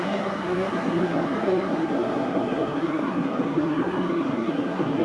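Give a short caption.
Elizabeth line Class 345 electric train pulling away from the platform, its traction motors giving a whine that rises in pitch as it accelerates. Under the whine, the wheels run steadily on the rails.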